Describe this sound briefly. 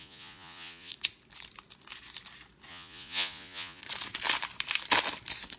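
Crinkly wrapper of a 1992 Pro Set NFL football card pack crinkling and tearing as it is pulled open by hand and the cards are slid out.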